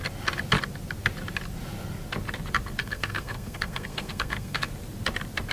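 Typing on a computer keyboard: quick, irregular keystrokes in short runs with brief pauses, as a user name and password are entered into a login form.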